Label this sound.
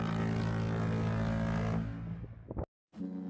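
ship horn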